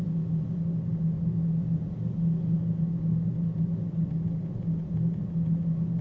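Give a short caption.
Steady low hum of constant pitch, loud and unbroken: background noise running under the recording.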